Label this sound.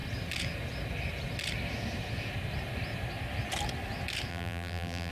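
steam locomotive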